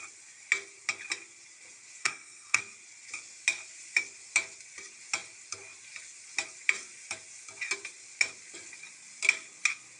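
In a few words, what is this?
stirring pan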